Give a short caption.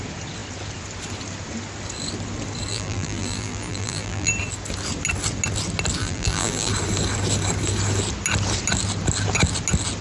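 A brass pestle clinking and grinding in a small brass mortar as saffron threads are ground.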